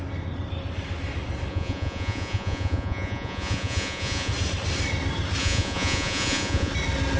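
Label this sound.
diesel locomotive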